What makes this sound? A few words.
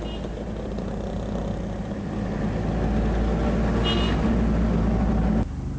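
van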